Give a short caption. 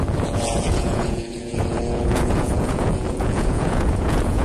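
Racing cars' engines going by at speed on a circuit, a loud roar with engine notes climbing in steps through gear changes.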